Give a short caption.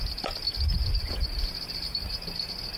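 Insects chirring in a steady, high-pitched drone, with bouts of low rumble underneath and a few short clicks.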